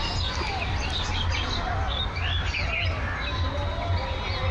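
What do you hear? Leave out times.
Several birds chirping and calling, with many short high chirps and a run of repeated lower arching calls, over a steady low rumble.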